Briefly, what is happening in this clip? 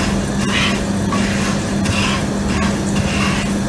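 Fenugreek seeds sizzling gently in hot mustard oil in a non-stick frying pan, with a wooden spatula stirring and scraping them across the pan in repeated strokes. A steady low hum runs underneath.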